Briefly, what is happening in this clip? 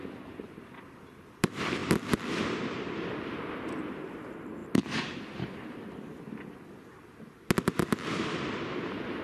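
Tropic Butterfly TB301 F3 firework going off.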